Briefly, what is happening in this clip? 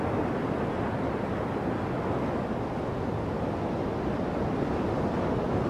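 Pacific Ocean surf breaking on the shore: a steady rushing wash of waves.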